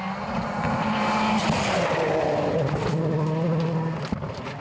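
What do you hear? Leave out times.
Rally car engine under hard acceleration.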